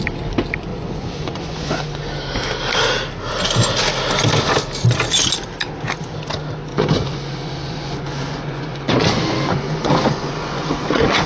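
Inside a moving car: a steady low engine and road hum, with irregular clicks and rattles through the middle and louder knocks about nine seconds in and near the end.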